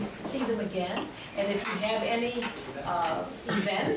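Tableware clinking a few times, sharp little clicks over talking in the hall.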